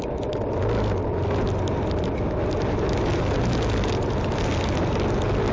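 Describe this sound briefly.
Harley-Davidson Sportster SuperLow XL883L's 883 cc air-cooled V-twin running steadily under way, mixed with a loud rush of wind and road noise.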